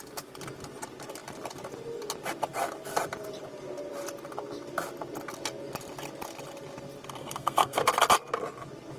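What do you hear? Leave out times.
Cordless drill running in repeated short bursts, its motor whine rising and falling, while driving screws to mount an amplifier inside a boat console. Knocks come between the runs.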